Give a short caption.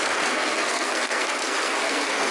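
Heavy rain falling steadily: an even hiss with scattered ticks of drops hitting, easing slightly over time.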